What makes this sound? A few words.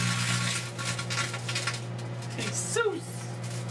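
microwave arcing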